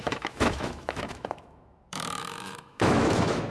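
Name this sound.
wood knocks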